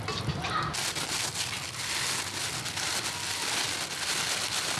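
Thin disposable plastic gloves crinkling and rustling as they are pulled onto the hands, a steady crackle from about a second in.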